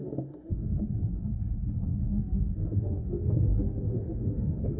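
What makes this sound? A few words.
diver bubbles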